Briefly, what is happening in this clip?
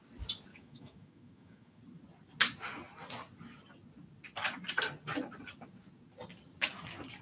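Scattered knocks, clicks and rustling of objects and packaging being handled and moved about, irregular, with a few sharper knocks.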